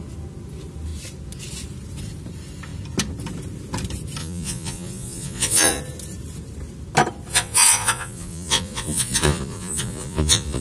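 Scattered metallic clinks and knocks of a socket wrench on a long extension against engine parts as it is fitted to the bolts of the automatic drive-belt tensioner; the two loudest knocks come about five and a half and seven and a half seconds in.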